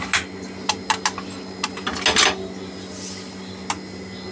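Stainless-steel pressure cooker lid being unlocked and taken off: a series of light metal clicks and knocks, with a louder double clank a little past two seconds in, over a steady low hum.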